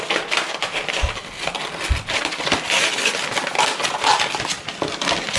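Tissue paper rustling and crinkling as it is pulled open by hand inside a cardboard box, a continuous run of irregular small crackles.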